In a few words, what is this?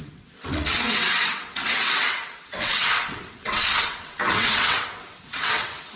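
stable tool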